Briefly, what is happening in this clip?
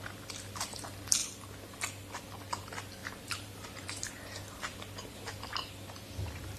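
Close-up chewing of a soft steamed momo dumpling: irregular wet mouth clicks and smacks, over a steady low hum.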